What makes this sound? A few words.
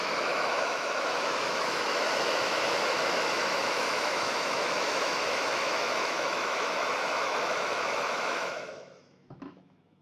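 hot-air blower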